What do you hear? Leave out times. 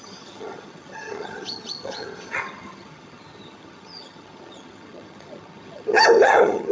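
Shelter dogs barking in their kennels.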